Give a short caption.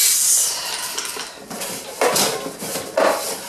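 Metal cutlery clinking and rattling against a plastic cutlery tray as it is handled and the compartments are wiped.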